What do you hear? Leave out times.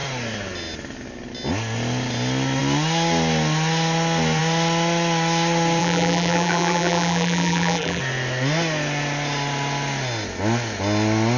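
Chainsaw revving and cutting into a tree trunk, its pitch dropping and recovering several times as it bogs down in the cut.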